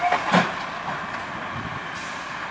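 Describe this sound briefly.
Railway noise.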